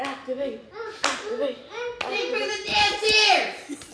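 A girl's high voice making wordless sounds that rise and fall in pitch, with a couple of sharp hand claps about one and two seconds in.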